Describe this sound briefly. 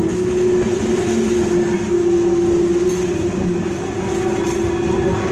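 Freight train of loaded tank cars rolling past: a steady rumble of steel wheels on the rails with a continuous low drone underneath.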